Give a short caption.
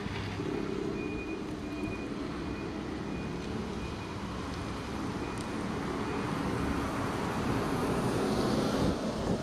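Battery-electric Optare Solo EV midibus driving past at low speed, mostly tyre and road noise over steady traffic, with a faint high whine that comes and goes.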